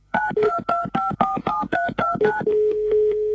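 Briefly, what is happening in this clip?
Telephone keypad tones being dialled, over a faint steady hum.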